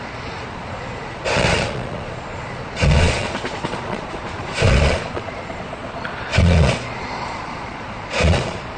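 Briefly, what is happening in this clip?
Fire breathing.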